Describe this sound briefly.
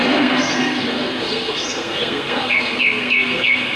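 Small birds chirping again and again over a steady outdoor hiss.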